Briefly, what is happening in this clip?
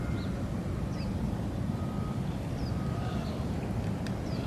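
Outdoor ambience.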